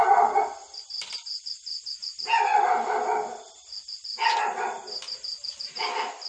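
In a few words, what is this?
dog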